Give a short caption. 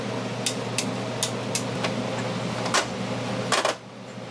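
Irregular sharp taps, clicks and knocks of hand work on a plastic washing-machine outlet box and the wall framing around it, over a steady low hum.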